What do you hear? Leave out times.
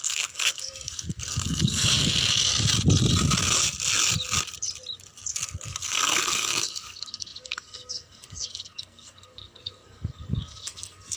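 Clear packing tape being peeled off and plastic wrap crinkling as foam packaging is unwrapped, in several bursts of rustling and tearing.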